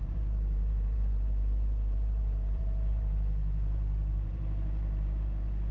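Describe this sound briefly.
A steady, loud low hum, unchanging throughout, made of a deep drone with evenly spaced overtones.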